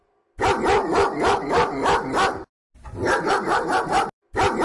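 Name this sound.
dog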